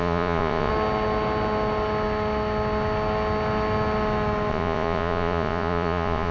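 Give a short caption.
Electric motor and propeller of an FT Explorer radio-controlled foam plane, heard from its onboard camera, running at a steady high-pitched whine.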